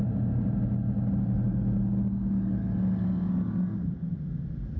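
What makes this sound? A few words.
jet boat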